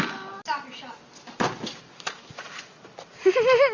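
Mostly quiet with a few faint, sharp knocks; a child's voice fades out of a shout at the start and speaks briefly near the end.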